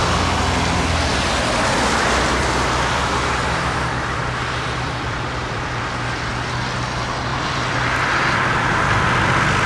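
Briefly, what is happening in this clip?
Roadside traffic: cars and trucks swishing past one after another, each swelling and fading, over a steady low engine hum.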